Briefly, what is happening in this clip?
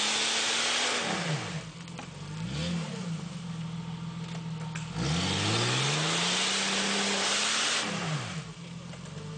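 Jeep Cherokee XJ engine revved hard while climbing a muddy off-road bank.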